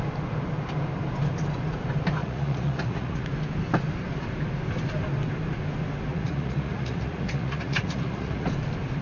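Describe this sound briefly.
Steady low hum of an airliner cabin parked at the gate, the air-conditioning and ventilation running, with scattered light clicks and knocks from passengers moving about.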